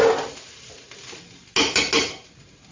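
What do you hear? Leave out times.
Steel spatula stirring and scraping frying rice in a stainless steel pot, with a light sizzle.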